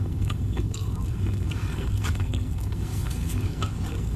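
Close-up mouth sounds of someone chewing a bite of fried empanada: soft, irregular wet clicks and smacks over a steady low hum.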